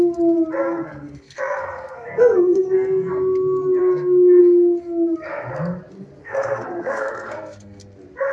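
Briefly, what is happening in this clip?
Shelter dogs howling and barking in the kennels: three long howls that each start a little higher and settle, with runs of quick barks in between.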